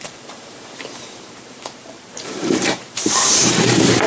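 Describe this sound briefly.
Eating sounds from noodles eaten with a fork.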